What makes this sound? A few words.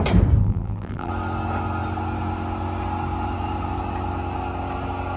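engine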